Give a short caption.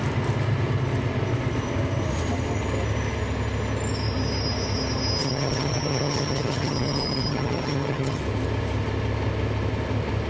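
Cummins ISL9 diesel engine of a NABI city bus heard from inside the cabin, running steadily as a deep drone.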